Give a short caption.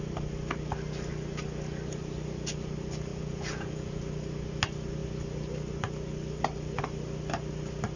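A basketball being dribbled and shot on a dirt court: scattered irregular taps and knocks, a few louder, over a steady low mechanical hum.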